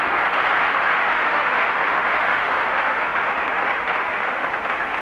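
Audience applauding steadily, slowly growing fainter toward the end. The sound is dull, with little treble, as on an old VHS recording.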